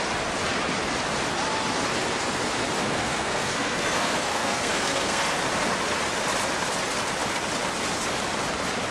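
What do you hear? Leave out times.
Tsunami floodwater and debris surging through a town, a loud, steady rushing noise.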